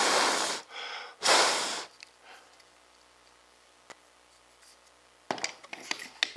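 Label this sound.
air puffs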